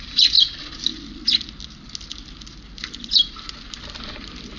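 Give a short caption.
Sparrows and finches at a seed feeder chirping.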